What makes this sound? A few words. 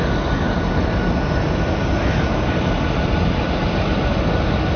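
diesel locomotive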